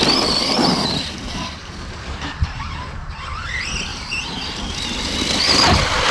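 Brushless electric motor of an Arrma Kraton 4S RC monster truck whining under throttle. It eases off, then rises in pitch again from about three seconds in. Near the end comes a single loud thud as the truck lands a jump nose-first.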